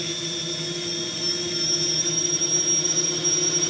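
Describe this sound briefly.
DJI Phantom 3 quadcopter's propellers whining steadily as it flies in toward the microphone, growing louder throughout.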